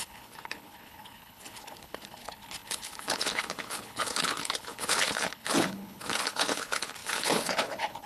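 Plastic bearing packaging being crinkled and torn open: a few light clicks, then a run of rustling, crackling bursts from about two and a half seconds in.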